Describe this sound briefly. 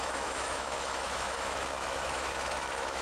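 Eurocopter AS350 B3+ Écureuil helicopter running on the ground with its main rotor turning: a steady mix of rotor noise and the whine of its single Arriel 2B1 turboshaft.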